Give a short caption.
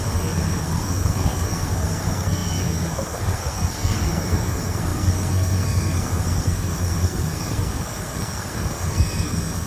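Insects droning steadily in the woods, with short chirps repeating now and then, over a low steady hum.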